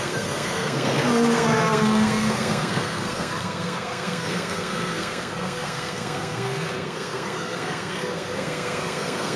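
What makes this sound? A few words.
RC car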